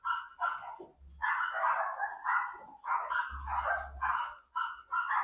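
Several puppies yapping and barking in quick, overlapping bursts as they play-fight.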